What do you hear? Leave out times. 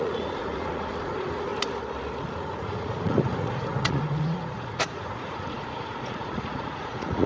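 Riding noise from a road bike on a city street: steady wind and road noise on the microphone.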